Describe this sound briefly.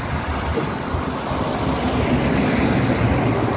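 Road traffic: cars passing on a street, their engine and tyre noise swelling and fading a few times, over a steady low hum.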